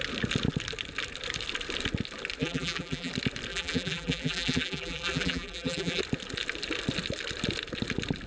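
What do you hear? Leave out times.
Underwater sound picked up by a snorkeler's camera: a steady rush of water thick with small crackling clicks.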